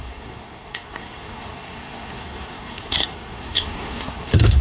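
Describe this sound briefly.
Small metal clicks and knocks as a carburettor's float pivot pin is worked out by hand on a workbench. A few sharp clicks.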